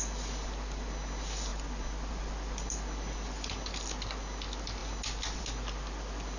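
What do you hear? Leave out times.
Computer keyboard typing: scattered keystrokes in short runs with pauses between, over a steady low hum.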